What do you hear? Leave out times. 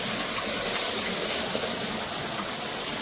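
Water from a small artificial waterfall pouring down a rock wall.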